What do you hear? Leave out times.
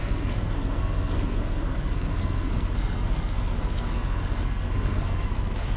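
Wind on the microphone.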